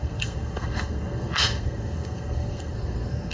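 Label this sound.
chess piece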